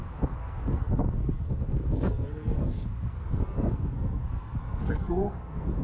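Wind buffeting the microphone in a steady low rumble, with indistinct voices; a short high-pitched sound about two seconds in and again about three seconds in.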